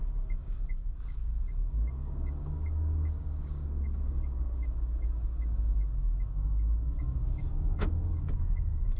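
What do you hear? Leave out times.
Cabin sound of a 2012 Renault Sandero Stepway in slow city traffic: engine and road rumble.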